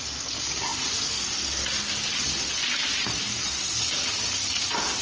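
Chicken frying in hot oil in a wok on a gas burner: a steady sizzling hiss, with a few light knocks of utensils.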